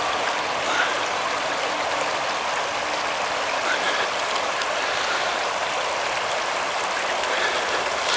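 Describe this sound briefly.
Steady rushing of a fast-flowing river's current over shallows.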